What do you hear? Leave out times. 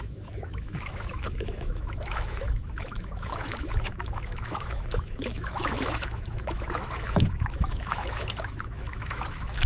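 Kayak paddle strokes: irregular splashes and drips of water as the blade dips in and lifts out.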